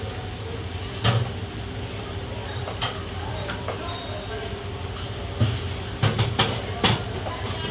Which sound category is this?
Soundscapes > Indoors